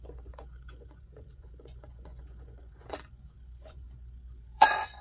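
Light clicks and scrapes of the hand-set knob on the back of a metal-cased New Haven clock being turned by hand, with one sharp knock near the end.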